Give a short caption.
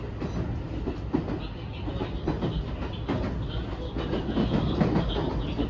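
Running noise inside a JR West 223 series 2000-subseries motor car, MoHa 223-2145, fitted with Hitachi IGBT inverter drive. The wheels rumble steadily on the rails, with repeated clicks over rail joints as the train slows into a station.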